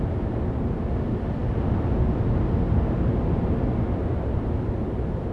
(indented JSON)
{
  "title": "Jizanmilek, Koto island - In a tunnel",
  "date": "2014-10-29 12:55:00",
  "description": "In a tunnel, inside the cave\nZoom H2n MS+XY",
  "latitude": "22.06",
  "longitude": "121.57",
  "altitude": "52",
  "timezone": "Asia/Taipei"
}